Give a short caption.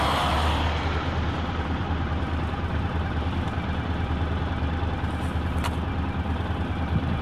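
Honda motorcycle engine idling steadily in neutral.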